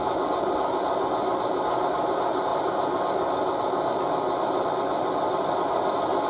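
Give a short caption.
The DCC sound decoder in a model Class 58 diesel locomotive plays the loco's engine-room sounds through its small speakers: a steady mechanical clatter.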